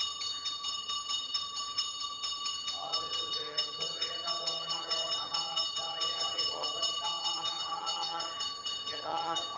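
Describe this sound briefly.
A ritual hand bell rung continuously with fast, even strokes, its high ringing tone held throughout, as it is during a puja offering of incense.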